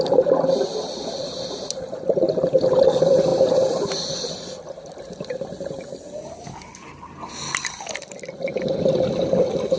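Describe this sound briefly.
A scuba diver breathing through a regulator underwater. Each inhale gives a hiss and each exhale a bubbling rush, about three breaths in all.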